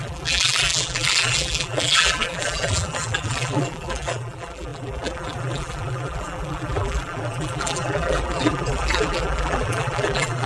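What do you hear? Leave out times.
Close-miked chewing and biting of spicy shredded duck meat, with sharp crunches coming in irregular clusters.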